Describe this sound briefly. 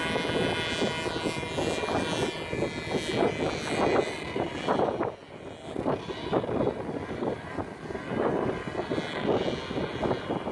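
Powered paraglider's paramotor engine and propeller droning steadily as it flies past.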